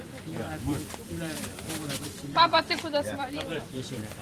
Kallaste, Kreis Tartu, Estland - Kallaste, Estonia - Market
Kallaste, Estonia - Market.
[Hi-MD-recorder Sony MZ-NH900 with external microphone Beyerdynamic MCE 82]